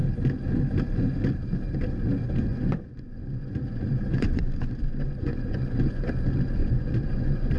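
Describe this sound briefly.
Velomobile starting off and rolling along a street, heard from inside its shell.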